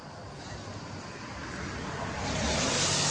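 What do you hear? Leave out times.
Vehicle passing by.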